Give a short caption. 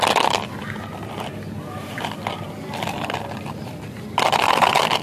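Fruit Chew cardboard candy tube being handled and opened, with crisp crackling and clicking of the cardboard.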